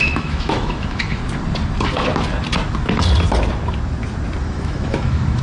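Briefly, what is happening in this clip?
Tennis rally in doubles.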